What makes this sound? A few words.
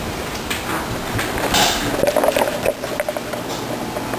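footsteps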